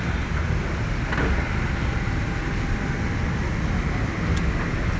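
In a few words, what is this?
background noise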